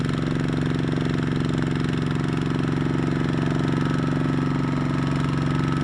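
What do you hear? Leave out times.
Single-cylinder Kubota diesel engine of a two-wheel walking tractor running steadily under load as it hauls a loaded trailer through deep mud.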